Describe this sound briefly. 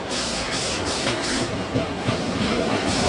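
Aerosol spray can of self-etching primer hissing in a string of short bursts with brief gaps between them, as a coat goes onto the metal frame.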